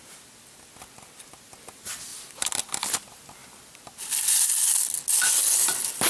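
Plastic bag crinkling and rustling as it is handled, loud for the second half, after a few light clicks.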